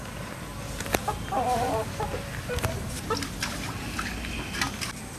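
Domestic hens clucking, with a short run of wavering calls about one and a half seconds in and a few brief clucks after, among scattered light clicks and taps.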